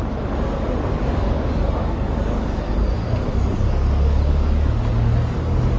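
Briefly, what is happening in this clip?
Outdoor town-centre ambience.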